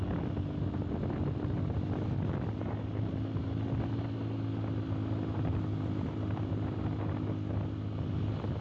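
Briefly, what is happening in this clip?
Motorcycle engine running steadily, heard from the rider's seat over rushing wind on the microphone. Its pitch steps and settles a few times as the speed changes.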